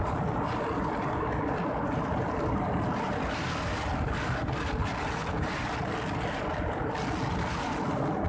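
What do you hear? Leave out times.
A motor vehicle's engine running steadily while driving.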